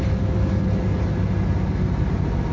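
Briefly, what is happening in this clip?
Cabin noise of a LiAZ 5292.71 city bus under way.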